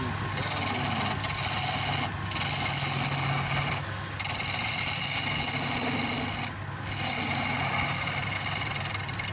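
A wood lathe runs with a steady hum while a hand-held chisel scrapes the spinning wooden spindle in about four passes, each a scrape of about two seconds with short breaks between.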